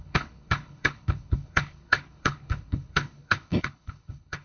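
A steady, rapid run of sharp knocks, about three or four a second, each with a short ring.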